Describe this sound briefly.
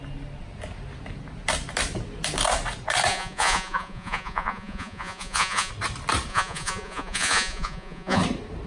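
Kitchen scissors snipping through a cooked king crab leg's shell: irregular clusters of sharp crunches and clicks.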